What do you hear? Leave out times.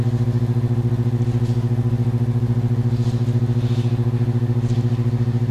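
A steady, unchanging electrical hum with evenly spaced overtones, typical of mains hum in a sound system. Over it come a few faint rustles of thin paper pages being turned.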